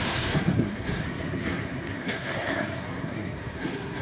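Electric suburban local train running along the track, heard from its open doorway: a steady rumble and rush of air, a stronger gust near the start, and irregular wheel clicks over rail joints and points.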